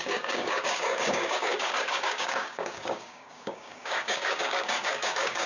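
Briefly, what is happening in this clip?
Paper and card being handled on a wooden table.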